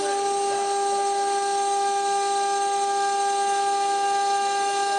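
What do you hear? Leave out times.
CNC-1224 router spindle running at a constant speed while its bit mills a circular groove into a stone slab: a steady high-pitched whine with many overtones, over the hiss of a water spray cooling the cut.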